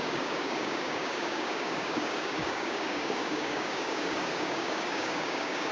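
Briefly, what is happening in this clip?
A steady, even rushing noise that holds the same level throughout, with no distinct knocks or voices in it.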